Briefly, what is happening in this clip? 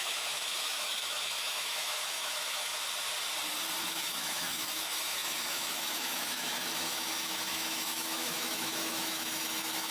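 Angle grinder with an abrasive disc grinding into 5/16-inch steel rebar: a steady, loud, hissing grind over the motor's whine.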